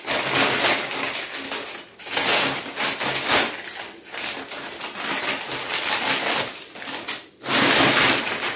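Tightly taped courier packaging being cut and torn open: irregular crinkling, scraping and ripping of tape and plastic wrap, louder for the last couple of seconds.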